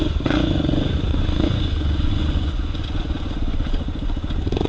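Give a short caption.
Dirt bike engine running at low revs over a rocky trail, with clattering and knocks as the bike rides over rocks.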